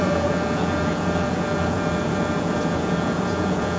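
Stationary Yoro Railway 620 series electric train, its onboard equipment giving a steady hum with several held tones.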